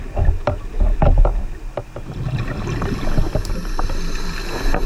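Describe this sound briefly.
Underwater sound of a scuba dive picked up by a GoPro in its waterproof housing: a steady low rumble of water with scattered short knocks and clicks.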